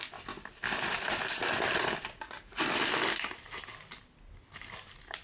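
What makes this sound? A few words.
paper bag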